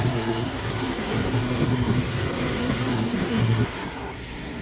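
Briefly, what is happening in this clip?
Ultrasonic cleaning tank with its degassing and microbubble circulation pump running: a loud, steady hum of several held tones over a hiss.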